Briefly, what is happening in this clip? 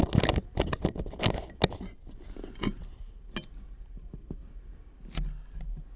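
Handling noise of a camera being moved and set in place.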